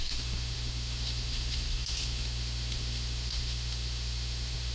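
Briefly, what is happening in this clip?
Typing on a computer keyboard.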